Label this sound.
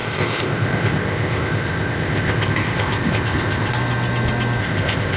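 pliers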